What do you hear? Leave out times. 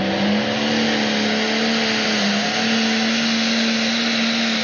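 Turbocharged diesel engine of a Pro Stock pulling tractor at full throttle under load as it pulls the sled.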